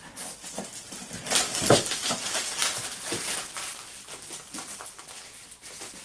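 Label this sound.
plastic wrap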